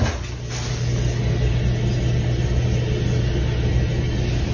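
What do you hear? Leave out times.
Steady low hum with a faint rush of air from a fan running in the room's air system.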